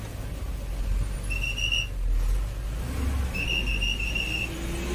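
Bus engine running with a steady low rumble heard from inside the cabin, with two high-pitched squeals near the middle, the second about a second long.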